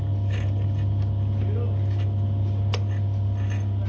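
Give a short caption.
Light metallic clicks and clinks as the gears and splined shaft of a Honda Activa scooter's gearbox are handled and seated in the casing.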